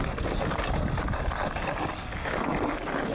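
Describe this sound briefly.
Mountain bike descending a rough dirt and gravel singletrack: constant rattling of the bike and tyres over stones and roots, with frequent knocks and wind on the microphone.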